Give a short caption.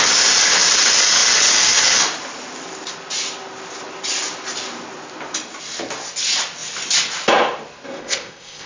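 Electric arc welding on steel.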